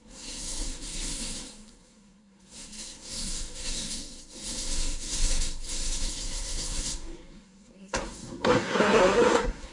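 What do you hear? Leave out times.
Paint roller loaded with paint rolling over a wall in several strokes: a rubbing hiss that comes and goes with short pauses between strokes.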